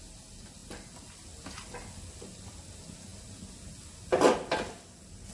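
Onion and spice masala sizzling steadily in a nonstick frying pan. About four seconds in, a wooden spatula scrapes loudly across the pan twice as stirring begins.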